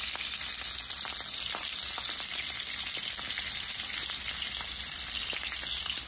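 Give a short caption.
Smoked sausages sizzling steadily in hot oil in a frying pan, with a few light clicks of metal tongs against the pan as they are turned.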